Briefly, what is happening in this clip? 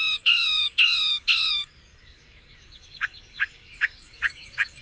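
Northern mockingbird singing: a string of varied phrases, each repeated several times in a row before switching to the next.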